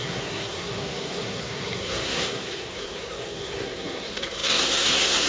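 Clay-pot steamer on a gas burner with its lid off: a steady hiss of boiling water and steam. About three-quarters of the way in, the hiss turns louder and harsher as the floured peppers go onto the hot steaming plate.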